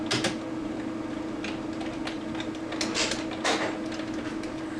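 Computer keyboard keys being typed, a handful of sharp clicks spaced irregularly with a short cluster about three seconds in, over a steady faint hum.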